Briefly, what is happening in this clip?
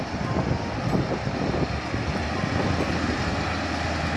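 Tatra dump truck's diesel engine running steadily under load as the truck climbs a steep off-road gravel bank. The engine note holds at one pitch.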